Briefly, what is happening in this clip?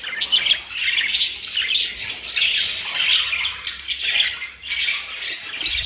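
A flock of budgerigars chattering and warbling, with many overlapping chirps and squawks and no break.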